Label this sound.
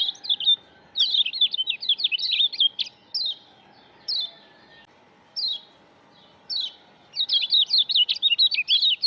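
white-eye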